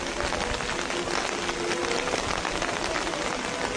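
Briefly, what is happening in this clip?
Steady rain falling, with many scattered sharp ticks of individual drops.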